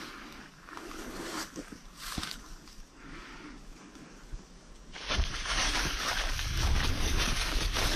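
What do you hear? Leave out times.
Hikers' footsteps on a steep forest trail, an irregular run of steps.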